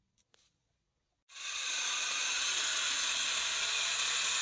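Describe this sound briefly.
DCA electric jigsaw cutting through a thick hardwood board.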